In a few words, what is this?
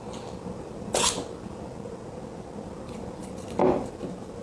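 cups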